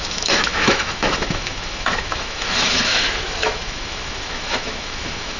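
Cardboard mailer box being opened by hand: a few sharp clicks and taps as the flaps are pulled free, and a short rustle about two and a half seconds in, over a steady low background hum.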